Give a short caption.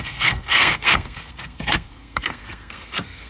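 Roof slates scraping and clicking against each other as a replacement slate is slid into place over a metal slate hook and handled.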